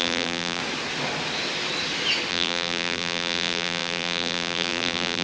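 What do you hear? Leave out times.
Outdoor ambience: a steady background hiss with scattered short, high bird chirps.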